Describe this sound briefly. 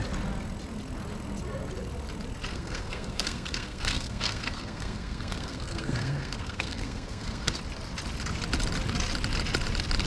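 Bicycle riding over brick paving.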